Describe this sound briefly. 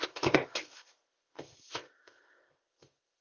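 Tarot cards being handled and dealt onto a wooden tabletop.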